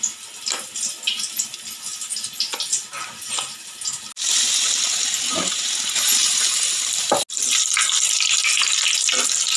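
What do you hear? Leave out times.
Battered karpuravalli (Indian borage) leaves deep-frying in hot oil in a kadai.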